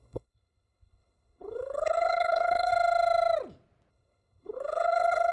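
A man's singing voice doing a vocal warm-up exercise: two long held notes of about two seconds each, on the same pitch, each sliding up into the note and dropping off at the end, with a fast flutter running through them.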